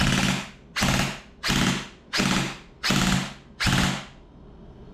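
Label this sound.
airsoft gun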